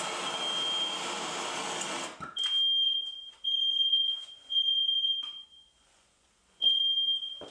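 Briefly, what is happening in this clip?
MAP gas torch flame hissing steadily while a smoke alarm beeps over it.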